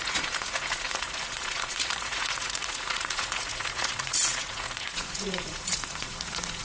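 Suji (semolina) cutlets deep-frying in very hot oil in a kadhai: a steady crackling sizzle, with one brief, louder hiss about halfway through.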